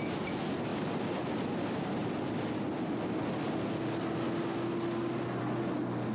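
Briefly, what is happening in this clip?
Steady drone of a boat's engine, with wind rushing on the microphone.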